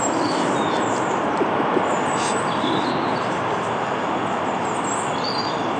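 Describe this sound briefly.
Steady distant town rumble with birds chirping now and then.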